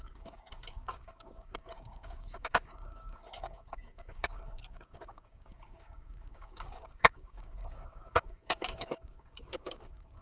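Irregular sharp clicks and taps of a screwdriver, screws and hands on the Xbox One S's sheet-metal shield plate as the console is screwed back together.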